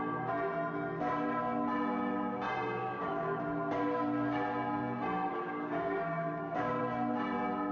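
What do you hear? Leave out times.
Several large church bells of Bologna's San Pietro Cathedral being rung by rope together, heard up close inside the belfry.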